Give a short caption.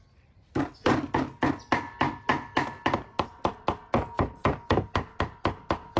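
Meat cleaver chopping raw pork on a thick wooden chopping board, mincing it into ground pork.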